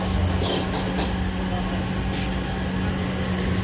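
Steady mechanical hum with a low drone and an even hiss at a smoking charcoal skewer grill. There are a few light clicks about a second in, as the chicken skewers are handled.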